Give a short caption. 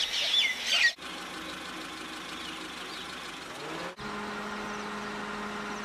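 Wild outdoor ambience that changes abruptly at several edit cuts: birds calling over a dense high chorus.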